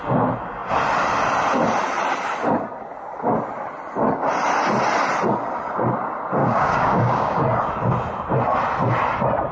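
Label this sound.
steam locomotive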